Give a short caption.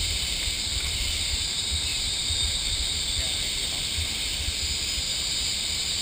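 Steady, high-pitched chorus of rainforest insects.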